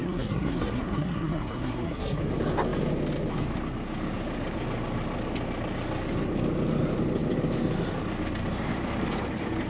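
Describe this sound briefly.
John Deere 6430 tractor engine running steadily while driving, towing a tandem tipper trailer.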